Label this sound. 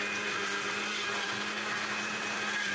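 blender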